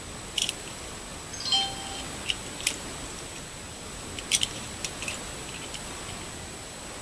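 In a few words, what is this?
camcorder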